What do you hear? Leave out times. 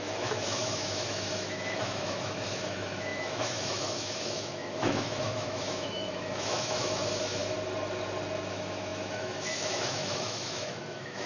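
Linear weigher for powder running: a steady electric hum from the vibratory feeder pans as they shake powder into the weigh buckets.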